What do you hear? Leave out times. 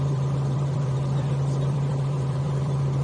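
Helicopter in steady cruise flight, heard from inside the cabin: a loud, unbroken drone of engine and rotors with a strong low hum.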